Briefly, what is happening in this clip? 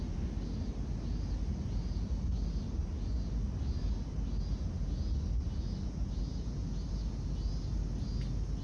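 Outdoor ambience: a steady low rumble.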